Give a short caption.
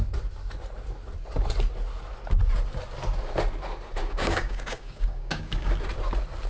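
Cardboard air-rifle box being cut and opened by hand: repeated scrapes, tearing and knocks of the box and knife against the tabletop, with a low handling rumble.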